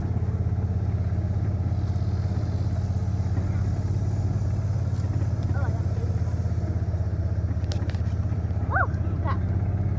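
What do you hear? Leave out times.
A vehicle's engine running steadily with an even low drone as it drives along at a constant pace.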